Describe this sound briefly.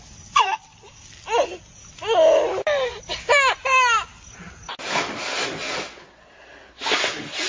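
A baby laughing in bursts, with sharp rising squeals.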